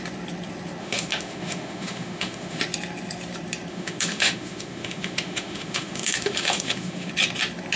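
Scattered light clicks and taps of small plastic and metal parts being handled and picked apart, as a power washer's switch housing is stripped for its wiring and copper.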